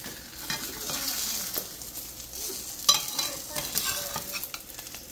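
Beaten eggs with bacon and sausage sizzling in a frying pan while spatulas scrape and stir in the pan, with one sharp tap against the pan about two and a half seconds in.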